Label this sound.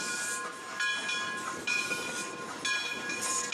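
steam locomotive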